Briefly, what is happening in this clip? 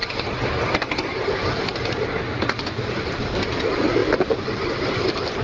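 Electric narrow-gauge tramcar running along the track, heard from on board: a steady rolling rumble of wheels on rail, with frequent small clicks and a steady low hum.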